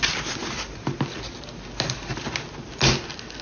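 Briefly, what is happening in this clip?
Packing tape being slit with a small blade and peeled off a cardboard parcel.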